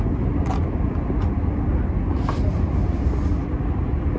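Steady low outdoor background rumble, with a few faint clicks and a brief hiss about two and a half seconds in.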